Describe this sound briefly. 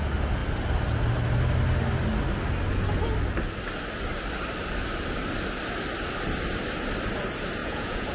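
City street traffic noise.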